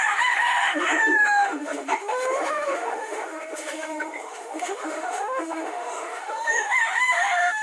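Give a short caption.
Gamefowl chickens calling in their pens.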